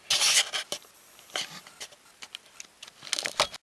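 Soft rustling and scraping close to the microphone, like clothing and handling noise, then a single sharp click or knock about three and a half seconds in, the loudest sound.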